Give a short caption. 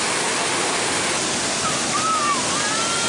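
Waterfall and the rocky stream below it rushing steadily, an even wash of falling water.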